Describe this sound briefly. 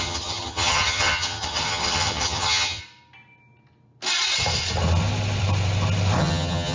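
Chevrolet 350 small-block V8 being started.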